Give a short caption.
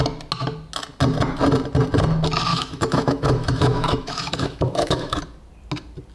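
A steel chisel scraping and chipping thick, crusted rust off the iron hilt of a WWI German Ersatz bayonet.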